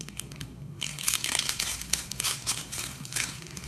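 Plastic squishy packaging crinkling and tearing as it is opened by hand, starting about a second in and going on in quick, uneven crackles.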